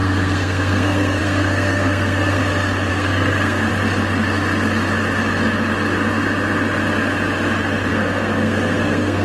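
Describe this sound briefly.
Caterpillar motor grader's diesel engine running steadily as the grader works its blade through dirt, with a constant low hum and a higher steady tone.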